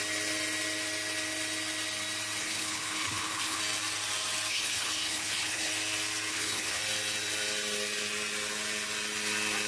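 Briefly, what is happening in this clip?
Jigsaw cutting through a thin beadboard panel.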